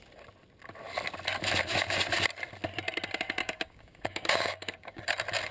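Airsoft M249 SAW electric gun with upgraded internals firing full-auto: a rapid rattle of the gearbox cycling over the motor's whir, in several long bursts that begin about a second in, with short breaks.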